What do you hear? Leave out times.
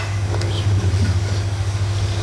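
A steady low hum, with a few light clicks and clinks of plates and cutlery scattered through it.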